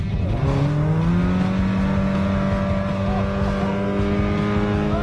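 An off-road vehicle's engine revs up over the first second or so, then is held steady at high revs.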